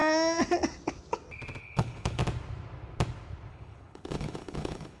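Fireworks: a loud held pitched tone in the first half second, then scattered sharp bangs and crackling, with a dense run of crackles about four seconds in, dying away at the end.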